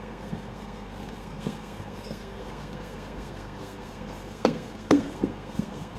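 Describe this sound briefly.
A whiteboard eraser wiping across a whiteboard, broken by a few sharp knocks against the board.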